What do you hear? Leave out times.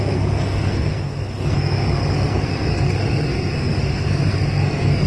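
Steady drone of an ATR 72-600's twin turboprop engines and propellers, heard inside the cockpit on final approach.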